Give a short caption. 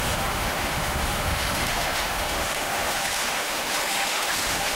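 Small waves lapping and splashing irregularly against a stony rock shoreline, with a faint steady hum in the background.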